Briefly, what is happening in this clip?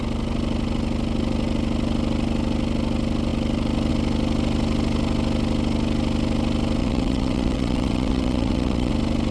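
Skar SDR-18 18-inch subwoofer driver playing a 26 Hz test tone in free air, heard as a steady, deep, buzzy drone.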